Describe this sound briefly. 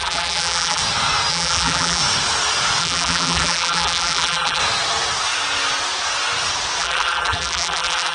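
Handheld electric disc sanders grinding over bare wooden floorboards. The motors whine steadily, and their pitch wavers as the discs are pressed into the wood.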